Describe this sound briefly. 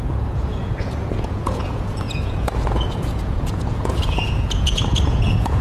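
Tennis rally on a hard court.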